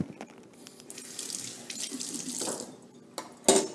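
Kitchen sink faucet running water into the sink for about two seconds, then a sharp knock near the end.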